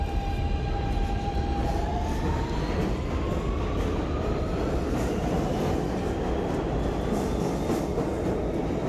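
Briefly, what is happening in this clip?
R160 subway train pulling out of the station: its traction motors whine and rise steadily in pitch as it accelerates, over a loud rumble of wheels on rail and a few clacks of the wheels.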